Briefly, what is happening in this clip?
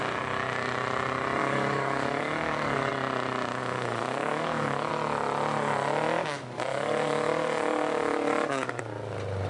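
A stripped-down tuff truck's engine revving up and down as it runs a dirt obstacle course.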